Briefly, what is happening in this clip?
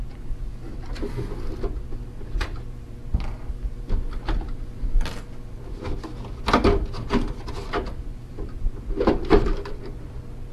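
Irregular plastic clicks and light knocks from removing the body clips and lifting the body off a Kyosho Hellcat MK2-chassis RC car.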